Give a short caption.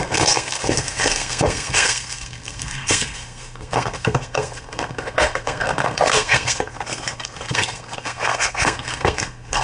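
Plastic wrapping crinkling and tearing and cardboard flaps being handled as a Panini Select football blaster box of trading cards is opened by hand, in irregular crackles and snaps.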